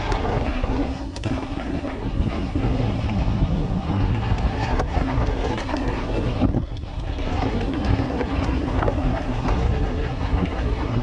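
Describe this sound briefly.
Wind rushing over an action camera's microphone on a fast mountain-bike descent, with frequent knocks and rattles from the bike over rough trail.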